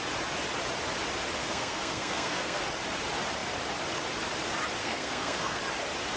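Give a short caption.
Rushing, churning water in a river rapids ride's channel, a steady even rush.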